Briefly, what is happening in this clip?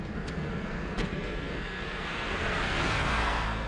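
Wind rumbling on a bicycle-mounted GoPro's microphone while riding, with steady road and tyre noise.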